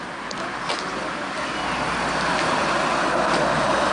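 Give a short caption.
A road vehicle passing.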